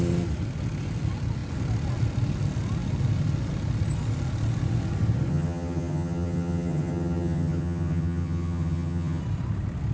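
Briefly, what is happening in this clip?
A slow procession of motorcycles and cars passing close by, their engines running in a continuous drone.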